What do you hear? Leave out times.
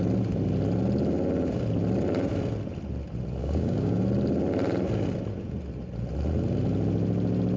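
1956 Mercury's factory Y-block V8 idling.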